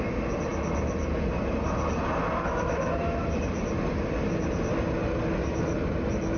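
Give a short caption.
Diesel locomotive hauling a freight train uphill, heard from a distance as a steady engine rumble that slowly grows louder as it approaches.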